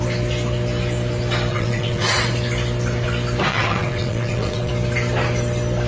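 Aquarium filter or pump running: a steady low hum with water trickling, and two brief louder rushes of water noise about two and a half and nearly three and a half seconds in, the second louder.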